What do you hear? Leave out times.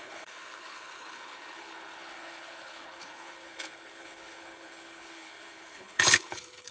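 Robot vacuum cleaner running with a steady whir and hum.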